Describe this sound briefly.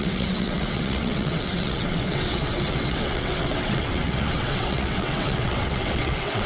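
Boeing 777-200ER's twin jet engines running at taxi power: a loud, steady drone with a low hum.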